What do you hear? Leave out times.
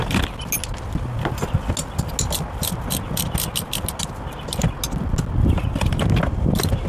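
Hand ratchet wrench clicking in quick runs as bolts on a jet ski's handlebar clamp are worked loose, with metal-on-metal taps and knocks from handling the bars.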